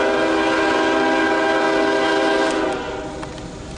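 A CSX freight locomotive's air horn sounding a chord of several notes that cuts off about three seconds in, leaving the quieter noise of the approaching train.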